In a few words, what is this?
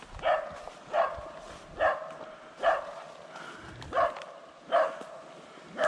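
dog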